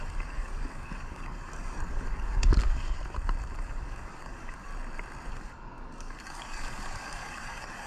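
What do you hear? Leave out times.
Wind buffeting the microphone over a steady wash of shallow seawater, with a few soft knocks and splashes from wading through a rocky tide pool.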